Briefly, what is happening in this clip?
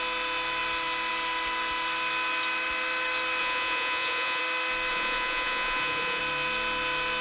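Ryobi 18V ONE+ rotary tool station running through its flexible-shaft wand, a steady high-pitched motor whine as the bit cuts the visor opening out of a helmet shell.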